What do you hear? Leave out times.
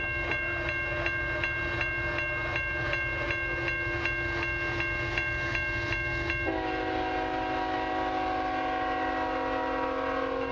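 Railway crossing bell ringing steadily with regular strikes.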